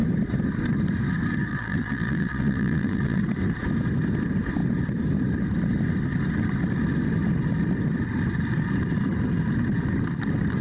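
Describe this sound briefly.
Adventure motorcycle's engine running steadily at a cruise, mixed with wind and road noise, heard from a camera mounted on the bike.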